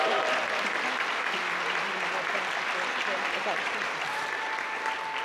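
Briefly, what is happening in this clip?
Audience applauding, with a few voices cheering over the clapping.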